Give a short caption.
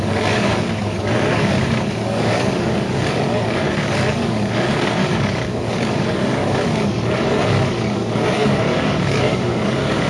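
Many classic racing motorcycles running and revving together: a steady mass of overlapping exhaust notes rising and falling, with frequent sharp exhaust cracks.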